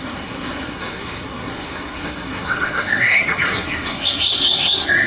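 Wild white-rumped shama singing: about two and a half seconds in, a fast run of clear whistled notes, each sweeping up or down, starts over a steady background hiss and carries on.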